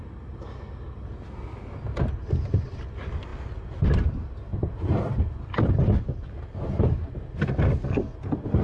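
Irregular metal knocks and clanks as a bench vise is loosened and a metal sinker mould is pulled apart by hand, starting about two seconds in and coming every half second or so after that.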